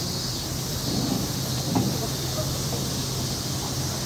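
Steady high-pitched hiss of an insect chorus, most likely summer cicadas, with faint low murmurs beneath it.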